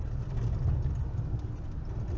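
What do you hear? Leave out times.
Stock Fiat Panda 100HP driven fast on a gravel road, heard from inside the cabin: its 1.4-litre four-cylinder engine and the tyres on loose gravel make a heavy, steady rumble, with a few sharp ticks along the way.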